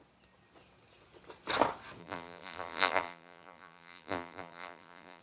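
A knife blade cutting and prying through a stiff clear plastic clamshell blister pack. The plastic gives sharp crackling snaps and scrapes in three main bursts about a second apart, starting a moment in, with lighter ticks between.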